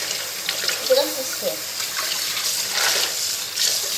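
Water running from a kitchen tap into a sink, with a few clinks near the end and a brief snatch of voice about a second in.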